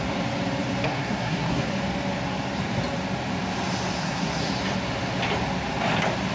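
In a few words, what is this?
excavator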